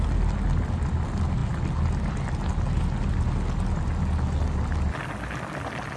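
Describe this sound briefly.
Spicy braised chicken stew bubbling as it simmers: a steady sizzling hiss over a low rumble.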